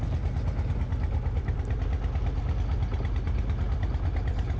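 A fishing boat's engine running steadily at idle, with a fast, even chugging beat.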